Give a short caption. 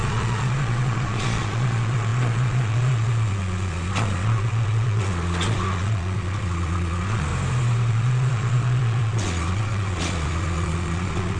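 Heavy equipment's engine running steadily, its pitch stepping up and down a little as the machine is worked, with a few sharp clanks.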